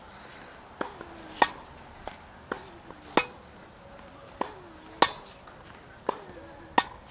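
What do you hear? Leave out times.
Tennis balls struck by racquets in a rally.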